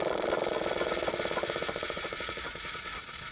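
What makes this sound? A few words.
siren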